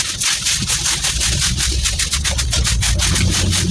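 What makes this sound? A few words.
marker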